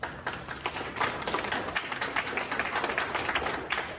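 A small congregation applauding, a patter of hand claps that starts sparse and fills in within the first second.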